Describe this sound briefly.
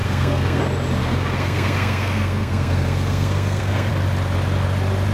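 McLaren 720S Mansory's twin-turbo V8 idling steadily, a low, even hum with no revving.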